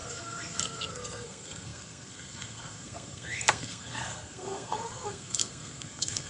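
Chickens clucking now and then, with a few sharp mouth clicks of eating; the loudest click comes about halfway through.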